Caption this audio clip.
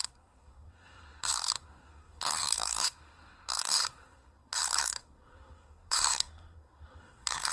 Sound effects > Objects / House appliances
MECHRtch-Blue Snowball Microphone, CU Wrench Nicholas Judy TDC
Blue-brand, Blue-Snowball, foley, ratchet, wrench